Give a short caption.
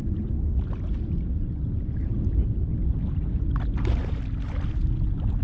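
Wind buffeting the microphone in a steady low rumble over shallow sea water.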